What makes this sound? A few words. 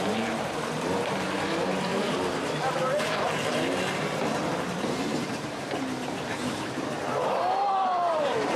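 rally car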